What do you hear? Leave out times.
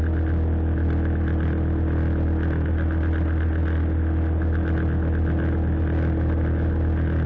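A small motorboat's engine running loud and steady at cruising speed, with no change in pitch or load.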